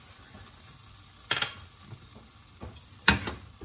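Butter and garlic salt sizzling faintly in a skillet over a gas burner, with a spoon clacking against the pan twice, the louder knock near the end as stirring begins.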